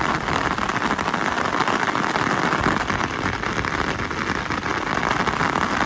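Steady rain falling, a dense, even run of small drop ticks.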